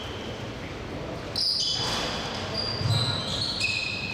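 Basketball game play on an indoor court: a ball bouncing with low thuds, the strongest about three seconds in, and sneakers squeaking in short high squeaks on the hardwood, heard in a large echoing gym.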